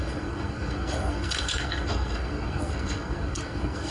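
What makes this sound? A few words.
toy car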